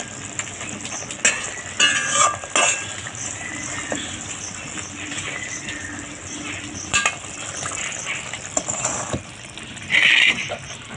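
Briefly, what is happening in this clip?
A spatula scraping and knocking against a metal kadai as a thick fish curry is stirred.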